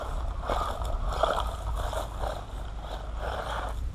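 Small electric RC truck driving over gravel a short way off, its motor and tyres rising and falling in quick surges.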